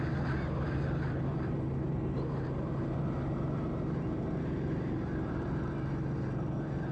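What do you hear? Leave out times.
Steady drone of an aircraft's engines heard inside the cabin: a constant low hum over even rushing noise.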